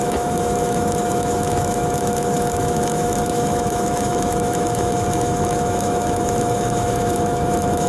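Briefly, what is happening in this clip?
Shielded metal arc (stick) welding with a 7018 electrode: the arc crackles steadily with small pops over a steady two-tone hum, during a horizontal cap pass.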